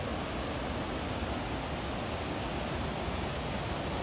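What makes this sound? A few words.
waterfall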